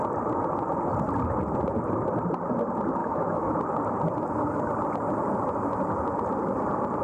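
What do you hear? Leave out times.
Steady, dense underwater rushing and bubbling of air streaming out of sea-walk diving helmets, heard with the microphone under water.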